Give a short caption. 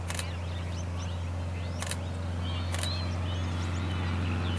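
Light single-engine propeller plane taking off and climbing: a steady low engine drone that grows slightly louder. Birds chirp over it, and there are four sharp clicks.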